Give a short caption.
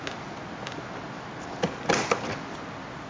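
Cardboard box being handled and opened: a few light taps and knocks.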